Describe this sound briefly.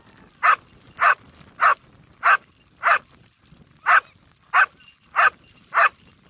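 Search dog barking steadily at a hidden casualty it has found.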